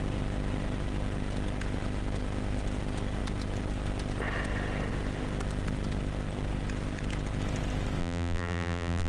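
Scattered keystrokes on a laptop keyboard as code is typed, over a steady electrical hum. Two short hissing noises come about halfway through and again near the end.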